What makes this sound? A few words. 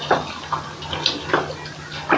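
clicks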